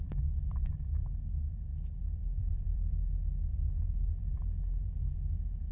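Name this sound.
car interior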